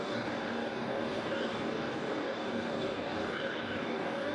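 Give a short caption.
Hydraulic CNC press brake running: a steady mechanical drone with a high whine from its pump and motor, amid workshop noise.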